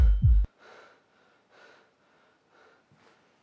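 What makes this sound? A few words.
breathing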